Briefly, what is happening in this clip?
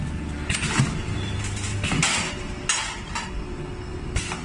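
CNC flat wire forming and welding machine working through a cycle: air-driven clamps and cylinders make a dozen or so short, sharp, irregularly spaced hisses and metallic clinks over a low steady hum, while the bent wire ring is clamped and butt-welded.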